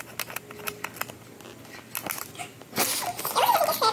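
A pen writing on a sheet of paper that rests on a glass tabletop: scattered small scratches and taps. A voice comes in near the end.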